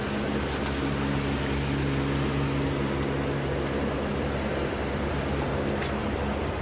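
Steady low mechanical hum with several held low tones.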